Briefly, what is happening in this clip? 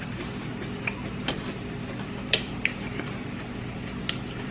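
Close-miked eating sounds: chewing and lip smacks heard as irregular sharp clicks.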